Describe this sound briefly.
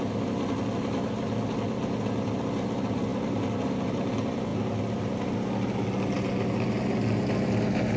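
NASCAR Cup race car's V8 engine running at idle.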